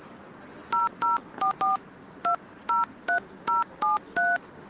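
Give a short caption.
Touch-tone telephone keypad being dialled.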